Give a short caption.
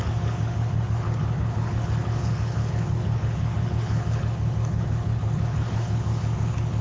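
Steady low engine drone of a large cargo ship, with a fast even throb and faint steady hum tones above it.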